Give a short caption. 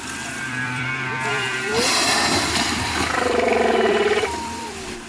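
Humpback whale calls: a series of pitched tones that glide up and down.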